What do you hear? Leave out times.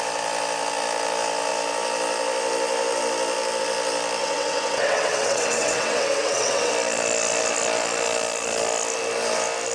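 Bench-mounted jigsaw, its blade sticking up through the table, running and cutting through a wooden board in a steady whine.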